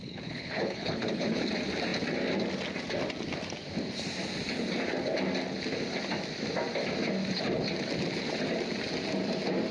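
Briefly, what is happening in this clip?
Bulldozer pushing stone and dirt: a loud, steady, dense crunching and grinding noise of rock being shoved along under the blade and tracks.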